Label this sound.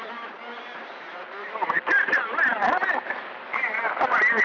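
CB radio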